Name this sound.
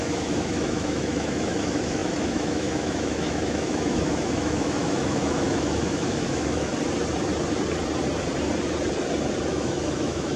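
background noise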